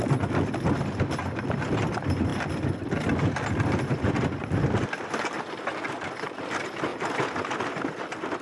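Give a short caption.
Horses' hooves clip-clopping with the jolting rattle of a horse-drawn wagon on a bumpy dirt track.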